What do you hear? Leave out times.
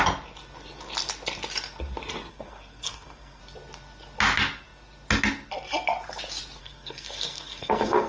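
Hard-boiled eggs being cracked and peeled by hand: eggshell crackling and shell pieces clicking against ceramic plates, in scattered sharp clicks with quiet gaps between.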